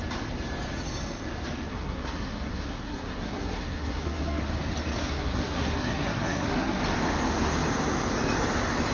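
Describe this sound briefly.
Passenger coaches rolling past on the track: a steady rumble of steel wheels on rails with occasional clicks.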